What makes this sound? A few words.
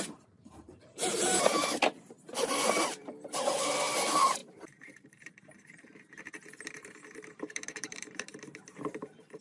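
wood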